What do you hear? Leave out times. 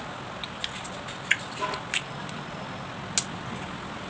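Rambutans being opened by hand with a small knife over a ceramic bowl: soft squishy tearing of the hairy skins, with scattered light clicks and taps of the knife and utensils on the bowls.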